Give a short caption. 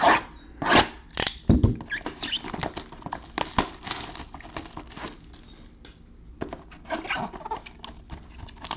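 Cellophane shrink wrap being torn and peeled off a trading-card hobby box, in scattered crackles.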